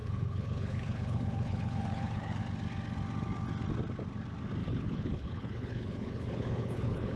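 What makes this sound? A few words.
freight train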